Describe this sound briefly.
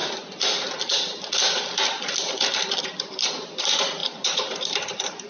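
Hand ratchet driving a Powercoil M6 thread-repair tap back out of a freshly cut thread.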